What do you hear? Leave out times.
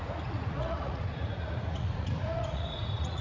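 Live basketball game sound in a large echoing hall: a ball dribbling on a hardwood court, short sneaker squeaks, and players and spectators calling out.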